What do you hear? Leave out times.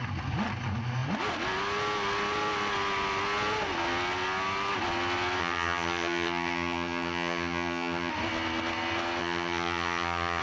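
Shortcar race car's motorcycle engine heard from the cockpit: held at steady high revs on the grid.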